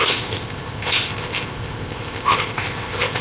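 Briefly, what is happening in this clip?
Irregular knocks, taps and clicks of gloved hands cleaning a whole redfish on a plastic cutting board, over a steady low hum.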